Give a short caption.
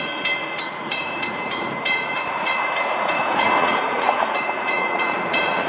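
Railroad grade-crossing warning bell ringing in quick, even strokes.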